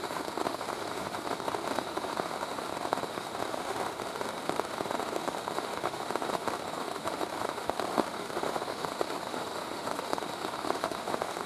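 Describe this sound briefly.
Steady rain falling on a tent, a dense even hiss full of tiny drop hits, heard from inside the tent.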